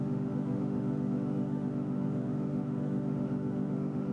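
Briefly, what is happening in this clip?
Engine and propeller of an Aliferrari Tucano ultralight aircraft in flight, heard from inside the cockpit: a loud, steady, even drone.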